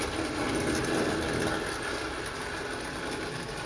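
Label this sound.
model train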